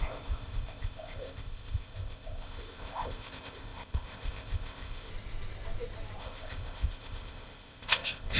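Cotton swab scrubbing the freshly soldered area of an iPhone 6s logic board to clean it: a fast, steady run of fine scratchy rubbing strokes. Near the end it stops, followed by a couple of sharp clicks and a short louder clatter.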